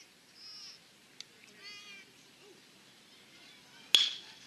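A single sharp, ringing metallic ping about four seconds in, typical of a metal baseball bat hitting the ball. Before it come several faint, short, high-pitched calls.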